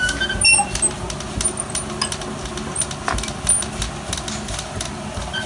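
Short high squeaks and a few light clicks over a low room rumble as a heavy studio door is opened and someone steps through. The squeaks come a little under half a second in and again near the end.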